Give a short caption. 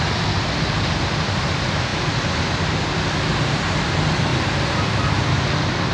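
Steady roar of road traffic, cars and motorbikes on a busy city street, blending into an even wash with no single vehicle standing out.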